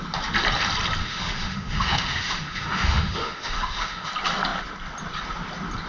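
Water splashing in repeated surges as a school of fish churns the surface beside the dock, a hooked crappie among them.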